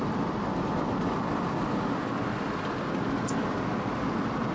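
Steady road noise inside a moving car's cabin: a constant rush of tyres and engine at an even cruising speed.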